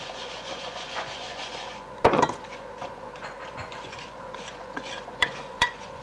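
Mixing in a stainless steel bowl: a scraping, rubbing sound for about two seconds, then a sharp knock, and two light clinks near the end.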